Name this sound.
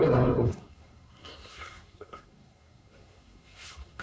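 cardboard box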